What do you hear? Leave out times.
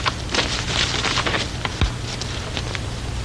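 A calf bawling.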